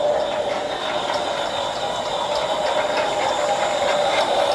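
Toy Christmas train running on its track: a steady motor whine with faint clicking from the wheels on the rails, running without derailing.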